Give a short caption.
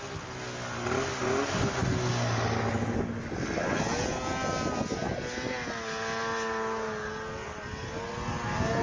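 Snowmobile engine running and revving as the sled climbs and carves through deep powder.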